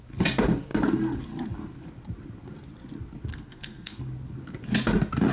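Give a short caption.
Beyblade spinning tops launched into the plastic Metal Fury Destroyer Dome stadium.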